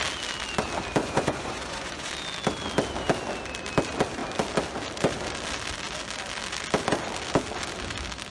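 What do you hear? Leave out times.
Fireworks going off.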